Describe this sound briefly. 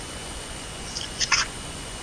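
Scattered short clicks and brief hissy rustles at irregular intervals.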